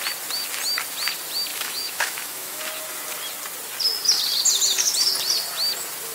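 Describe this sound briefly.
Wild birds singing in open country.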